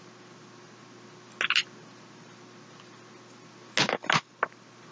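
A few sharp plastic clicks and taps from lip gloss tubes and caps being handled: one about one and a half seconds in, then a quick cluster near the end.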